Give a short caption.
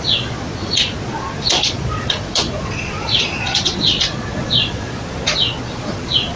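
Small birds chirping faintly.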